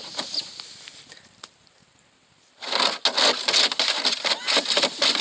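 German shepherd puppy scrabbling and rolling in a plastic kiddie pool, claws and body scraping and rubbing on the plastic in a dense run of scratches and clicks. The sound fades almost away about one and a half seconds in, then comes back suddenly and louder about two and a half seconds in.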